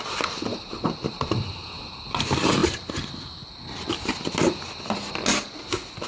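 Handheld plastic craft shape punch being worked with coloured paper: scattered sharp clicks and clacks with paper handling in between, at irregular intervals.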